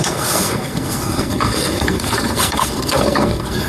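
Close-up handling noise: a few sharp clicks and knocks with some rubbing, clustered near the start, and one sharp knock about three seconds in.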